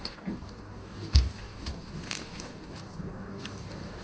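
Small fishing boat on the water: a steady low hum with wind and water sound, and one sharp thump on the boat about one and a half seconds in, with a few lighter clicks.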